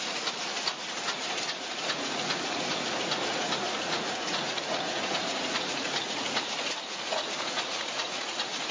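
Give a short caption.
Six-colour Komori LS640 sheetfed offset press running: a steady, dense mechanical clatter of rapid clicking over a constant wash of noise.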